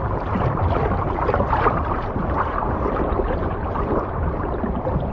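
Running water trickling and gurgling steadily, with many small irregular splashes.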